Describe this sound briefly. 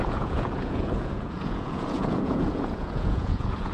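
Wind rushing over the microphone of a mountain bike rider's camera at speed, mixed with the steady rumble of the bike on the trail and scattered knocks.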